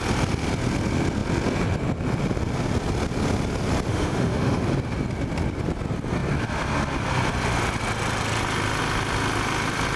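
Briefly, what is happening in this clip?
KTM Duke motorcycle engine running under way, heard through wind rushing over a tank-mounted microphone; the engine note rises several times as the bike accelerates out of bends.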